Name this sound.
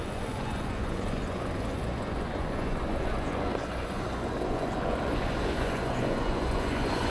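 airship engine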